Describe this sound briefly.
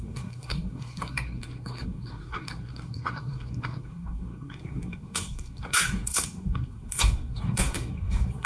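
A person eating spaghetti and garlic bread.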